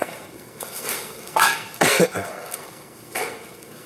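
A person coughing a couple of times, short and sudden, about halfway through.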